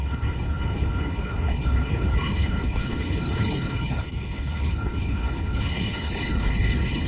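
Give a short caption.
Freight cars of an Arizona Eastern Railway train rolling through a grade crossing, with a steady rumble and squealing wheels, while the crossing bell rings continuously.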